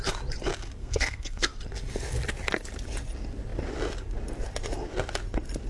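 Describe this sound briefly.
Close-miked crunching and chewing of ice, a dense, unbroken run of sharp crunches as mouthfuls of crushed ice are bitten through.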